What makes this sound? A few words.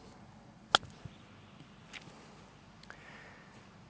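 golf club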